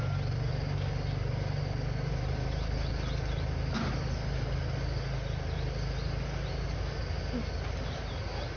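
Insects chirping faintly over a low steady hum, with one sharp click about halfway through.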